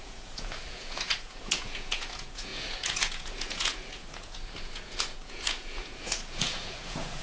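Light, irregular clicking and ticking, a few small clicks a second, from a small object being handled and fiddled with in the hands.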